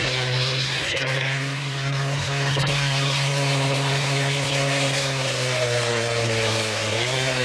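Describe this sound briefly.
International farm tractor's diesel engine running under full load as it drags a weight sled, its note steady with a few short dips in pitch.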